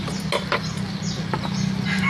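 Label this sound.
rooster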